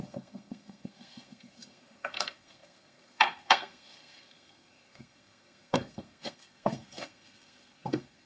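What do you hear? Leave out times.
Scattered metallic clicks, clinks and light knocks as the screws holding the joining bar of a rack of four Keihin CV carburetors are taken out and the small screws and parts are handled and set down. The clicks come irregularly.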